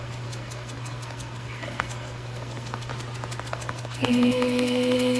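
A woman humming one long steady note, starting about three and a half seconds in. Before it there is only a low steady background hum and a few faint soft ticks.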